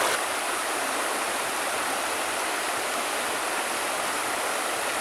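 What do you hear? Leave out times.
Shallow river water rushing steadily over rocks and riffles.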